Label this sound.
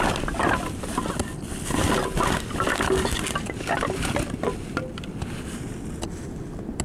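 sack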